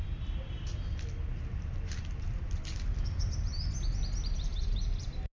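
Outdoor ambience: a steady low rumble with a small bird chirping in a quick run of short repeated calls about three and a half seconds in. The sound cuts out for a moment just before the end.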